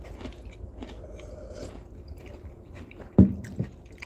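Close-miked chewing and mouth noises from eating a snack. Two sharp, loud sounds come a little over three seconds in.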